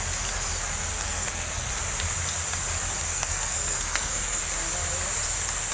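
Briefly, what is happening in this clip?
Insects chirring in one unbroken, high-pitched drone, over a low steady rumble.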